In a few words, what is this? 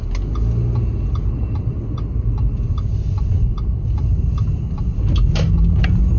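car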